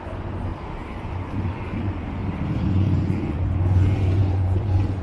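A road vehicle's engine running with a low steady hum, getting louder about one and a half seconds in.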